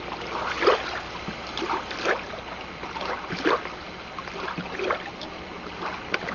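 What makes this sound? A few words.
lapping water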